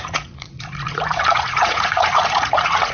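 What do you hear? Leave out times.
A hand splashing and swishing in a plastic tub of foamy water.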